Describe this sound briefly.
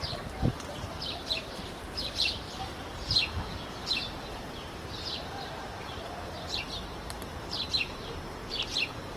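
Small birds chirping.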